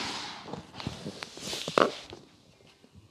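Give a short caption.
A person rolling over onto his chest on a wooden floor: body and clothing brushing and sliding over the boards, with a few soft knocks as he lands.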